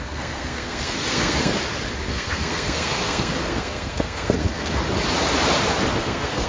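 Wind buffeting the microphone, swelling twice, with a few light footsteps on gravel.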